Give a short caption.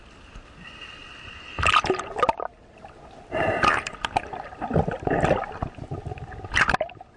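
Water splashing and bubbles gushing around an action camera as a spearfisher dives: a run of loud irregular splashes.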